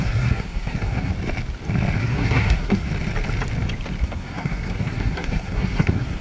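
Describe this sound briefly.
Paddle strokes of a Selway Fisher Wren canoe.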